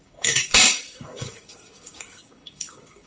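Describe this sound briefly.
Close-miked eating of a fried samosa: chewing and biting into the crisp pastry, with small wet mouth clicks and crackles and a few louder crunches.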